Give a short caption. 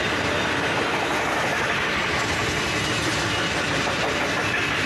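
Loaded grain hopper wagons rolling past, steel wheels clattering steadily on the rails with a thin high ringing over the rumble.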